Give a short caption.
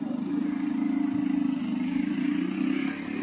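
A motor vehicle's engine running on the road below.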